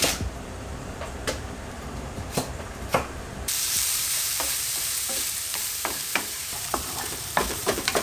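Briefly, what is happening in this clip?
A knife chopping napa cabbage on a wooden cutting board with a few sharp knocks.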